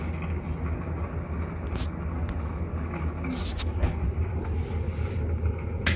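Airflow ceiling exhaust fan running with a steady low hum, switched off with a sharp click of the wall switch about five and a half seconds in, after which the hum dies away.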